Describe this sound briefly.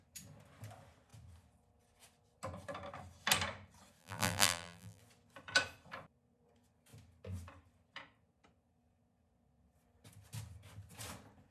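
Pneumatic brad nailer firing into a glued wooden frame.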